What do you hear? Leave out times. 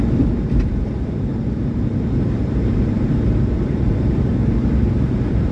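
A semi truck's diesel engine and road noise at steady cruising speed.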